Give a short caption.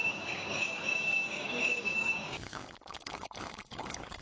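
Electric sugarcane juice crusher running with a steady high-pitched squeal.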